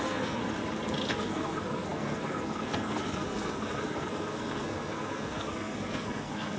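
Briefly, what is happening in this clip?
Boat engine idling at low speed, a steady hum, with water sounds around the hull.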